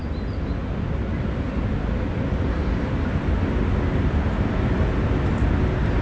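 Steady rumble of distant city traffic with no distinct events, slowly growing louder.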